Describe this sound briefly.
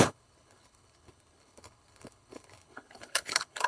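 Handling of a percussion rifle musket as it is readied to fire.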